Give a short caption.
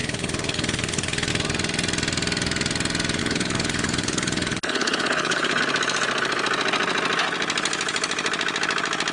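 Two-wheel walking tractor's single-cylinder diesel engine running steadily while pulling a trailer loaded with rice sacks.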